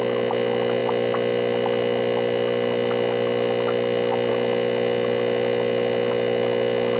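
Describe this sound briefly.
A steady hum made of several steady tones, with faint small ticks scattered through it.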